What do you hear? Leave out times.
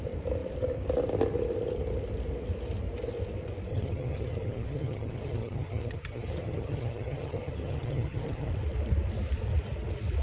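Riding a bicycle along a road: steady wind rumble on the phone's microphone and tyre noise.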